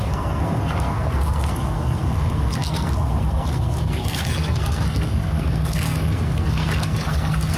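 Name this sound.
waves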